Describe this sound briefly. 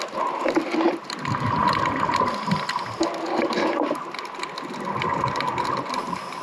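Underwater ambience: a constant crackle of small clicks.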